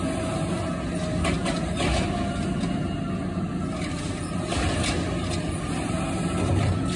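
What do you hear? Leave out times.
Diesel automated side-loader garbage truck running as it creeps up an alley, with several sharp hisses of its air brakes and knocks.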